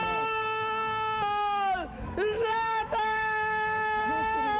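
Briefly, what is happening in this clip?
A man's drawn-out, high-pitched goal cry, held at a steady pitch in two long shouts.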